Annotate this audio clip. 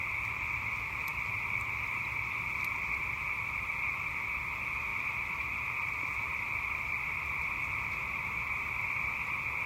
Soundscapes > Nature
Frogs in the night
countryside, dog, farm, field-recording, frogs, nature